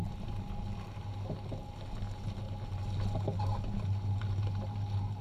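A Jeep driving slowly over a gravel track: a steady low rumble with scattered clicks and crunches of stones.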